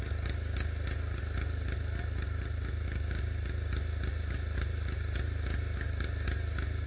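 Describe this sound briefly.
Walk-behind snowblower's engine running steadily under load as it clears snow.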